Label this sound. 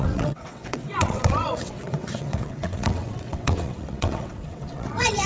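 skateboard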